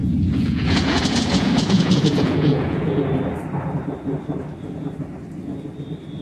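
Loud thunder rumbling, swelling into a crackling peak about half a second in and then rolling away and fading over the next few seconds, with rain falling.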